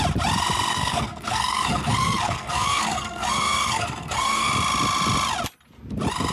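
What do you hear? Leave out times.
Enerpac electric hydraulic pump whining as it drives a portable track pin press.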